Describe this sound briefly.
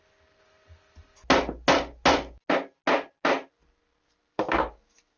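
Mallet striking the top of a steel pricking iron, driving its prongs through thick leather to punch stitching holes. Three sharp knocks, a pause, a quick run of six.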